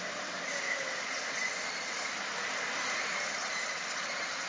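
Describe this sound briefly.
Off-road 4x4 vehicle working.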